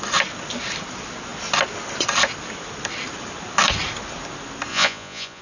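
Knife slicing a garlic clove on a wooden cutting board: about half a dozen sharp, separate taps of the blade through the clove onto the board, at an irregular pace, fading out at the end.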